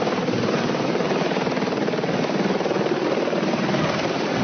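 A helicopter hovering close by, loud and steady, its rotor beating in a fast, even chop.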